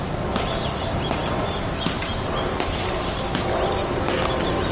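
Measured marching footsteps: sharp heel clicks on stone pavement at an even pace, about one every three-quarters of a second, seven in all, over a steady background hiss.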